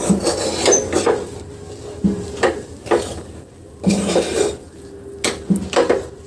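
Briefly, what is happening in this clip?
A metal utensil scraping and stirring a thick, dough-like ginger and sugar mixture around a kadhai, in irregular strokes with short pauses; the mixture has cooked down thick enough to set.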